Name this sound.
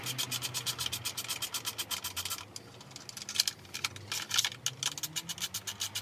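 ratchet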